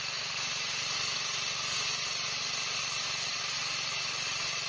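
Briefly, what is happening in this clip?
Concrete core drilling machine running steadily, its motor turning the core barrel as it is fed down into a concrete block.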